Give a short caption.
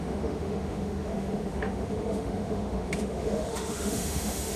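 Bench grinder motor running with a steady hum.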